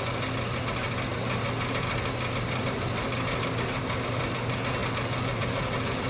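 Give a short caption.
Small horizontal metal-cutting bandsaw running steadily, its blade sawing through a short round metal bar clamped in the vise, with a steady low motor hum and a high whine.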